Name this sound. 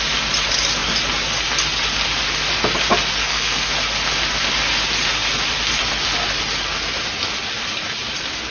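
frying pan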